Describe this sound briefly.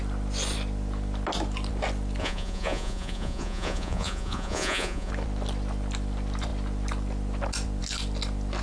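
A person eating rice and chicken by hand: chewing with scattered wet mouth clicks and lip smacks, a few of them louder, over a steady low hum.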